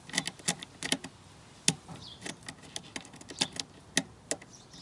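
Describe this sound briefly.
A small screwdriver clicking and tapping in the screw terminals of an amplifier board as speaker wires are clamped down, with the board and wire handled. The clicks are light and irregular.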